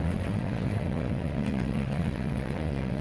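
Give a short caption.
Freight train passing close.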